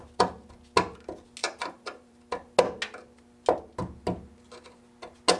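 Steel hand scraper picking and scraping brittle seam sealer off a sheet-metal panel seam: a string of short, irregular clicks and scrapes of metal on metal.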